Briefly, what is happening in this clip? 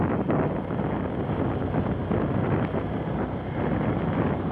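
Wind rushing over the microphone while riding a motorcycle, with the motorcycle's engine running steadily underneath.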